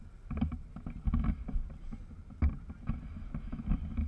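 Low, uneven rumble of a tour catamaran under way, with wind buffeting the camera's microphone and a single sharp knock about two and a half seconds in.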